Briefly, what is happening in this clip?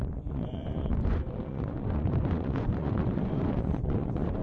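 Wind buffeting the camera microphone: a loud, steady rumbling noise, with a faint voice showing through now and then.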